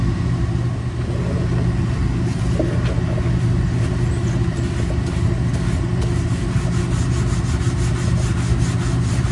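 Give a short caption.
A sponge soaked in leather dye rubbing in quick strokes along a leather belt strip.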